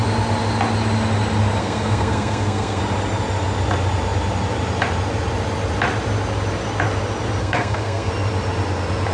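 Kitchen knife cutting through fried meatloaf and tapping down on a plastic cutting board: several short sharp knocks, mostly in the second half, about a second apart. A steady low mechanical hum runs underneath.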